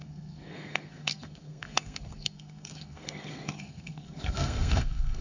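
Small splashes and drips of river water as a flathead catfish is held by hand at the surface to recover before release, with a louder splash about four and a half seconds in. A steady low hum runs underneath.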